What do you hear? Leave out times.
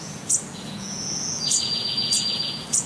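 Songbirds chirping: short sharp high chirps.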